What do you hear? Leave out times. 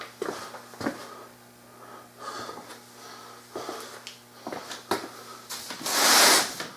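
Cardboard box of Greenworks pressure washer parts being handled and shifted on a concrete floor.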